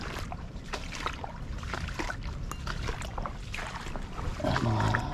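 Footsteps and rustling of brush as a person walks, with irregular crackles and snaps.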